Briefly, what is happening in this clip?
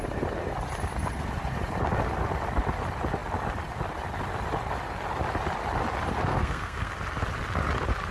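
Steady road and wind noise from a vehicle moving along a paved road, heard from on board, with the engine running underneath and small irregular knocks.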